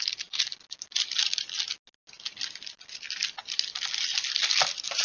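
Packaging being handled: an irregular run of crinkling and rustling, with a brief pause about one and a half seconds in.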